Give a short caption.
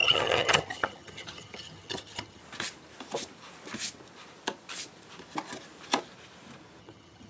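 Paper and cardstock being handled on a tabletop: sheets and mats sliding, rustling and being set down, with many sharp clicks and taps throughout.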